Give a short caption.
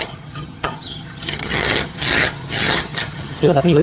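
A hacksaw blade scraped again and again across a small cut piece of AAC (aerated concrete) block, in dry rasping strokes, roughening its face into a pumice-like scrubbing bar.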